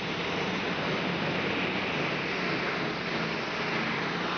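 Diesel super stock pulling tractor's engine running at full throttle under load during a pull, a steady roar.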